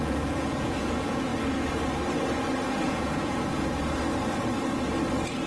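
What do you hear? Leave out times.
A steady, loud mechanical drone with a low hum.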